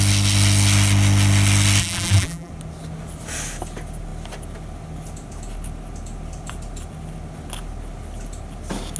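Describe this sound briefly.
Hot air gun blowing onto blue heat-shrink sleeves over soldered wire joints.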